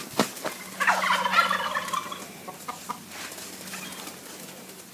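Chickens clucking faintly, mostly in one stretch lasting about a second, starting about a second in. A few light knocks come just before it.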